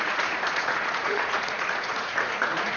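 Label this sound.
applause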